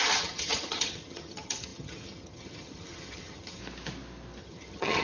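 Foil trading-card pack torn open and crinkled, a sharp rustle in the first half-second, then a few light clicks and rustles as the cards are handled before it goes quiet.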